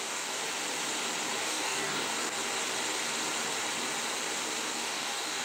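Anar (flowerpot) fountain firework burning on the ground, giving a steady hiss as it sprays its column of sparks.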